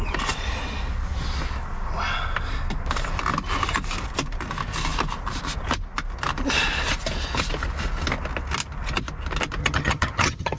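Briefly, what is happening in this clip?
Plastic console trim panel of a 2nd-gen Chevy Colorado clicking, creaking and rattling as it is pulled and worked against retaining clips that will not let go. Dense small clicks go on throughout over a steady low rumble.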